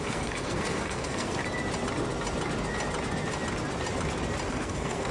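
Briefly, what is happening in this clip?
Sentinel DG4 steam waggon's under-floor steam engine running, with a steady hiss and a stream of light, irregular clicks and knocks.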